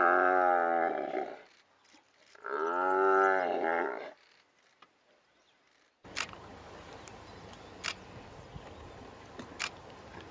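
Cape buffalo bellowing in distress as lions hold it down: two loud, drawn-out bellows about two seconds each, with a short gap between. After them comes a quieter steady rumble with a few scattered sharp clicks.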